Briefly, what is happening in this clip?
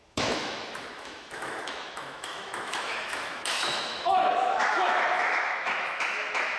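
Celluloid-style table tennis balls clicking off rackets and tables in a rapid irregular patter, from rallies at more than one table in a hall.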